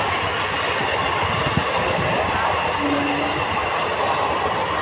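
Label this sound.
train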